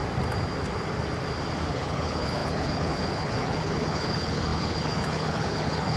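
Distant Boeing 787-8's Rolls-Royce Trent 1000 jet engines running as the airliner rolls slowly down the runway after landing: a steady low rumble with a faint steady high tone above it.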